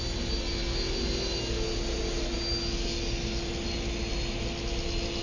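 Felder table saw fitted with a 250 mm, 60-tooth Woodwork crosscut blade, ripping a larch board lengthwise: a steady, even whine over a constant hum. The blade cuts through easily, although 60 teeth is a lot for ripping.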